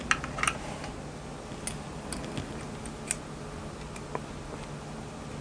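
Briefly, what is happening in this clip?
Small metal clicks and taps from a steel padlock body being taken apart with a screwdriver to free its shackle spring.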